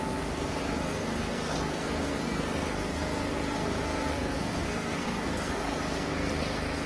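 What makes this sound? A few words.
rain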